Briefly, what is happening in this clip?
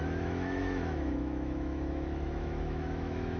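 Supercharged Tundra 5.7-litre V8 accelerating hard, heard from inside the cabin.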